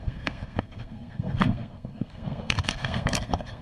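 Irregular sharp knocks, clicks and scrapes on a fishing kayak as a freshly caught bass is brought aboard and handled, with a quick cluster of knocks about three seconds in.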